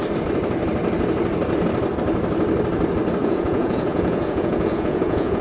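Steady engine noise, even in level, with no distinct knocks or clicks.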